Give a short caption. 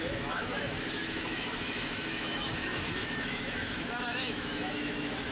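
Indistinct distant voices calling across an open field over a steady low machine-like hum.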